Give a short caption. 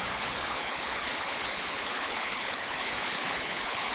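Heavy rain pouring steadily onto a road and the ground, an even hiss.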